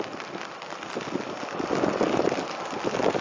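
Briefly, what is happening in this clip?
Airbus A320 jet engines running at low taxi power, a steady faint whine under rain hiss.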